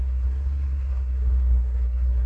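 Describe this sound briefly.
The 2.0 OHC (Pinto) four-cylinder petrol engine of a 1981 Ford Transit MK2 running, shortly after its first start in three months, heard as a steady low rumble from inside the cab.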